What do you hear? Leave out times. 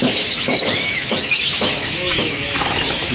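Many caged parakeets, ringnecks among them, chirping and chattering in a dense mix of short high-pitched calls, with scattered clicks and knocks.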